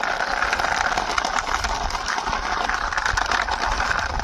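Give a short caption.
Plastic toy car pushed by hand along rough concrete, its wheels rolling and scraping in a steady rattle of fine clicks.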